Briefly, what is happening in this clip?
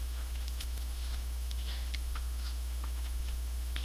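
A person chewing food close to a microphone, with scattered soft crunchy clicks, over a steady low electrical hum.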